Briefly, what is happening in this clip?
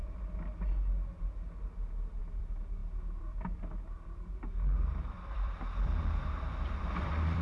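2001 Jeep Wrangler TJ's 4.0-litre inline-six driving with a loud, low exhaust rumble through its muffler-back-deleted exhaust.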